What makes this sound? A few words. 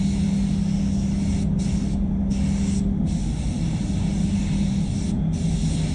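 spray gun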